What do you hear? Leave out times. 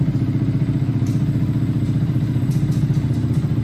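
A 2015 Yamaha MT125's 125 cc single-cylinder four-stroke engine idling steadily through a full Akrapovic exhaust.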